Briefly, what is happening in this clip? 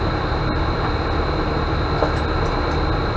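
Steady low rumbling background noise with a faint high whine.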